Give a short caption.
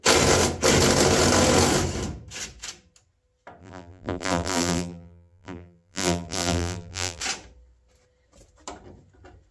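Door hinge bolts being undone with a power tool.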